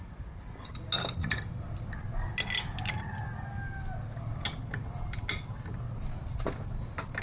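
Steel hand tools clinking against a scooter's CVT pulley and clutch assembly as it is held and fitted. About ten sharp, irregular clinks come in small clusters, the loudest around two and a half and five and a half seconds in.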